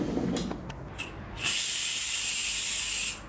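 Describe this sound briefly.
Compressed air released through the nozzle of a refilled aerosol can: two long, steady, high hisses.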